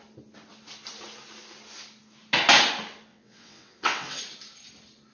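Metal baking tray handled with an oven glove: light scraping and taps as the pizza is slid off it, then two loud clanks, about two and a half and four seconds in, as the tray is put back at the oven.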